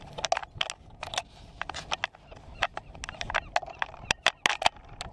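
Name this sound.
clicks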